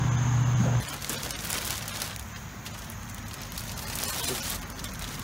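A steady low hum that cuts off about half a second in, then a clear plastic bag crinkling and rustling in a couple of short bouts as a new hood pad is pulled out of it.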